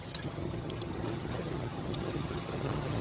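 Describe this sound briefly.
Burning charcoal in a box grill crackling, with irregular sharp pops and ticks over a low steady rumble.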